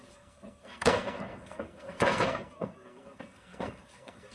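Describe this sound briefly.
Backyard wrestling match.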